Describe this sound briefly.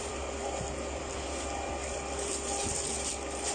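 Light clicks and taps of a new white computer keyboard being tried out.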